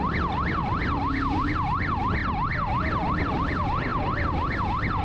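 Police siren in fast yelp mode, its pitch rising and falling about four times a second at a steady rate, over the low rumble of the motorcycle and road.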